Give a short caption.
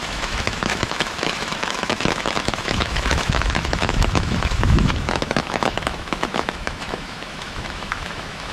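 Steady rain falling, an even hiss.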